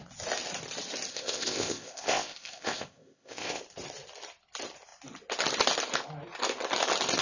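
Snack packets crinkling and rustling as someone rummages through a box of wrapped snacks, in irregular bursts with a short pause about two and a half seconds in, loudest near the end.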